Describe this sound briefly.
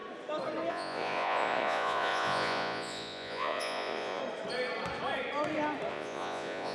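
A basketball bouncing on a hardwood gym floor during play, with sneakers squeaking in short chirps throughout.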